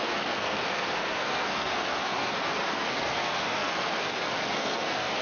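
Steady, even rush of the Leuk waterfall in Saarburg, the stream pouring down over stepped falls and cascades past mill water wheels.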